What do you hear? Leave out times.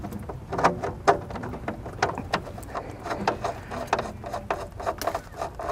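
Oil dripping from the Kobelco excavator's drain into a plastic 5-gallon bucket.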